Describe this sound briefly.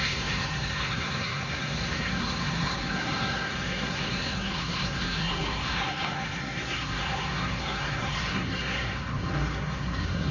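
Lucas Mill swing-blade portable sawmill running, its engine-driven circular blade sawing through a log.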